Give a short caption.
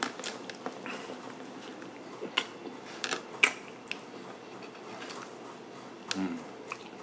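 Chewing a soft custard-filled chocolate éclair: small wet mouth clicks and smacks scattered irregularly through.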